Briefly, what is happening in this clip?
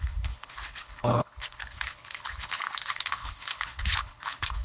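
Origami paper being folded and creased by hand.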